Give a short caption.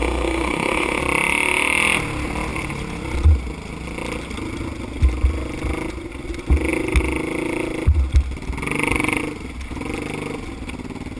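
Dirt bike engine revving up and down as it is ridden along a rough woodland trail, with occasional short knocks and thumps.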